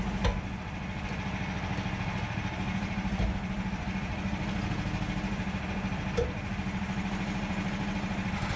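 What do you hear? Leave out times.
Woodland Mills HM130 portable bandsaw mill running steadily, its gas engine driving the band blade through a red pine log, with a few sharp clicks along the way.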